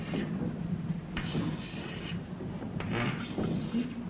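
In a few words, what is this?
chalk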